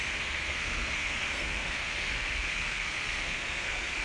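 Steady outdoor background noise: an even, unbroken hiss sitting fairly high, with a low rumble underneath.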